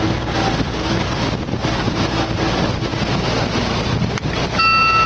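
Wind buffeting the microphone over the steady running of a motor ship and the rush of water past its hull. About four and a half seconds in there is a click, then a high, steady tone with overtones starts and holds.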